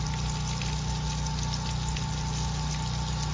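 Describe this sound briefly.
Steady rush and splatter of a hose's water jet landing on a mud wallow and wet grass, over a steady low hum.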